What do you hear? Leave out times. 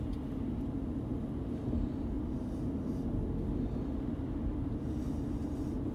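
Car's engine and road noise heard from inside the cabin while driving slowly, a steady low rumble.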